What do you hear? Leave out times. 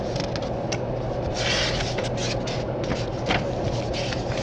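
Scattered rustling, scraping and small clicks over a steady background hum.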